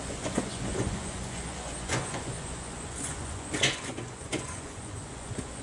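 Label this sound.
metal drum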